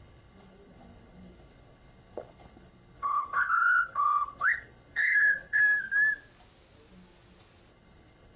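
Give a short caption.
Pet cockatiel whistling, three short whistled phrases of clear notes stepping up and down in pitch.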